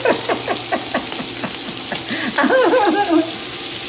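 Diced andouille sausage sizzling steadily in oil as it browns in a nonstick pot, with a utensil stirring the pieces near the end.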